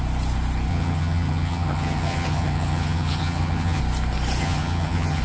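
A steady, low engine hum that holds one pitch without rising or falling.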